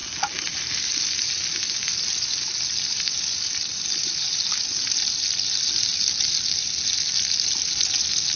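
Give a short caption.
Eggs frying in hot fat in a pan over a wood fire.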